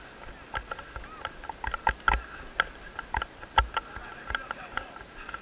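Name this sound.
footsteps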